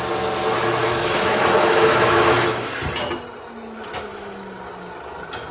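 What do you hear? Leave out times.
Abrasive chop saw cutting through a steel strip.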